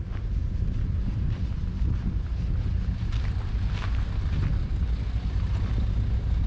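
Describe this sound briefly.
Wind buffeting a GoPro HERO8's microphone: a steady low rumble, with a few faint clicks and knocks scattered through it.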